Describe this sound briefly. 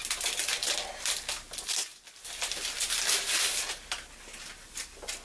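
Plastic bag crinkling and rustling as a bagged stack of comic books between cardboard backing boards is handled and slid out, with many short crackles.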